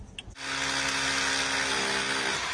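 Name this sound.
power drill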